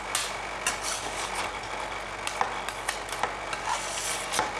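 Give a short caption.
Two metal spatulas chopping and scraping on the frozen steel plate of an ice cream roll machine, a dense run of quick metallic taps and scrapes as red dragon fruit is chopped into the cream base. A steady machine hum runs underneath.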